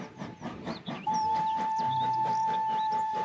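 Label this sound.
steam locomotive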